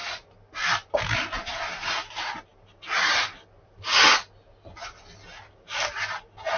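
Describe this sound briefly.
Small glue spreader scraping contact adhesive across a polystyrene foam board in repeated strokes.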